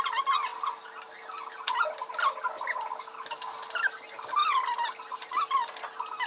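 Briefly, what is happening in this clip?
Crêpe batter being stirred in a mixing bowl as flour is poured in: irregular squeaks, scrapes and light clicks of the utensil against the bowl.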